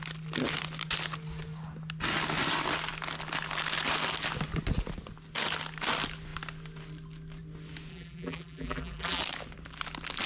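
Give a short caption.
Plastic chip bags crinkling and rustling as they are picked up and sorted in cardboard boxes, in several irregular bursts, over a faint steady low hum.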